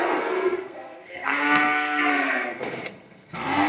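Cattle mooing: three long moos one after another. The first trails off about a second in, the second fills the middle, and the third starts near the end.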